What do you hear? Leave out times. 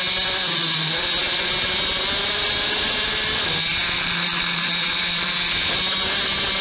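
Rotax Max DD2 kart's 125 cc single-cylinder two-stroke engine at racing speed, heard close from onboard. Its pitch climbs on each straight and drops sharply into each corner, over and over.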